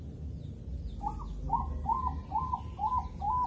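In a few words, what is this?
zebra dove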